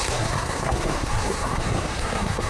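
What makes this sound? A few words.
airsoft gun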